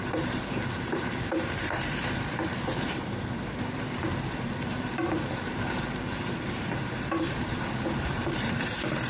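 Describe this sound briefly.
Tomatoes, onion and garlic sizzling as they sauté in olive oil in a stainless steel pan.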